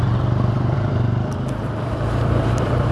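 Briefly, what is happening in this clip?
Motorcycle engine running as the bike rides along a road, a steady low drone with road and wind noise over it.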